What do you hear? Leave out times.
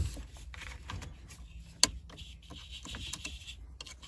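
Hands handling the plastic manual AC/heater control assembly of a Toyota Corolla: scattered plastic clicks, taps and scraping as the unit is worked loose and turned over.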